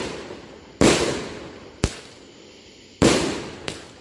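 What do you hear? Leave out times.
Magical Barrage 500-gram firework cake firing its shots one after another.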